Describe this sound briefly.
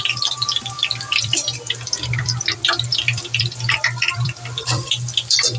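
Gram-flour boondi frying in hot oil: a dense, irregular crackle of small pops and sputters over a steady low hum.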